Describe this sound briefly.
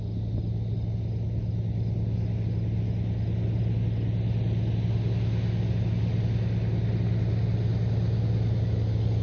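Semi truck's diesel engine running at a steady speed: a loud, deep, even drone.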